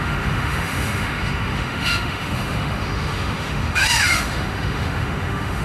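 Gulls calling over a lake: a short call about two seconds in, then a louder, harsh call about four seconds in, over steady low background noise.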